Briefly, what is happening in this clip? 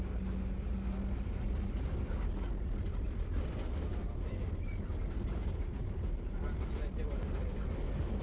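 Bus running on the road, heard from inside the cabin: a loud, steady low rumble of engine and road noise.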